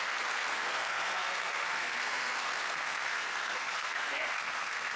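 Concert audience applauding steadily in a large hall, with a voice calling out from the crowd about four seconds in; the applause begins to die away near the end.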